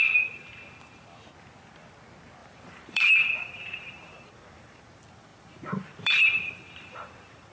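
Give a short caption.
Metal baseball bat striking pitched balls in batting practice.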